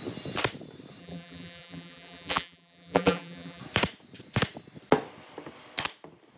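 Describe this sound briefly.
Pneumatic brad nailer firing into wooden boards, a sharp snap with each brad driven.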